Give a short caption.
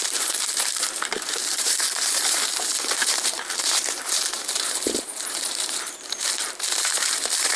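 Packaging being handled and opened by hand: irregular crinkling and tearing with scattered small clicks and an occasional knock.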